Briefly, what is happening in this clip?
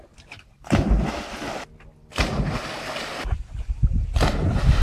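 Water splashing and sloshing as a Labrador retriever plunges in and swims, in several separate noisy bursts, some starting abruptly.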